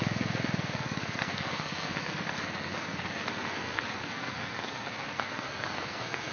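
Heavy rain falling steadily on a flooded road, an even hiss. A low rumble is loudest at the start and fades out about one and a half seconds in.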